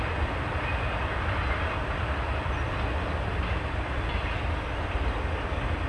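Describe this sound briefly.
Long intermodal freight train of highway trailers rolling past at a distance, a steady rumble of wheels on rail.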